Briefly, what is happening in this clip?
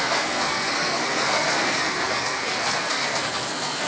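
Heavy hailstorm: hailstones and rain pelting the ground in a dense, steady rush.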